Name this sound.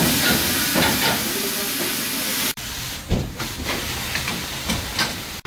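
tyre changer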